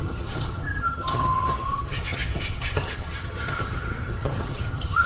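Whistling: a few held notes stepping down in pitch about half a second in, a thinner high whistle through the middle, and a louder note near the end that slides down.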